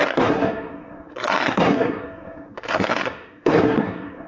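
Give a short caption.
Consumer fireworks battery (cake) firing: a couple of small pops.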